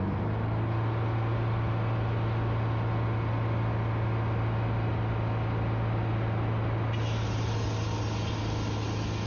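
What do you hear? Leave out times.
Large circular sawmill blade, driven by a supercharged GM 4-71 two-stroke diesel, ripping an oak cant into fence boards. The diesel runs steadily throughout, and the blade cuts through the wood in stretches.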